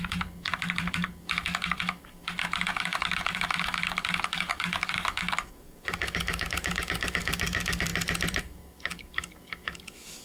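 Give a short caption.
Mechanical keyboard with lubed and filmed Feker Holy Panda tactile switches, PBT keycaps, an aluminium plate and a plastic case being typed on. A few single keystrokes come first.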